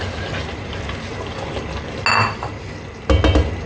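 A spatula stirring dal in a metal cooking pot, with one sharp metallic clink that rings briefly about two seconds in and a short run of knocks against the pot near the end.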